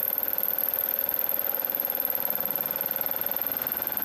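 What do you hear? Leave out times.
Millport Model 2S milling machine running with a face mill cutting across a metal block.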